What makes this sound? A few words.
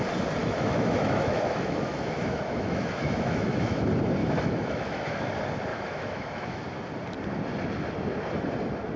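freight train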